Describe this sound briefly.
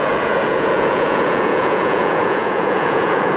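Jet engines of an Air Transat Airbus A330 as the airliner rolls down the runway. The noise is loud, steady and rushing, with no change in level.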